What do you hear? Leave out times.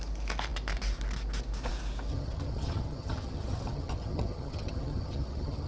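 Paper pages of a photobook being turned by hand.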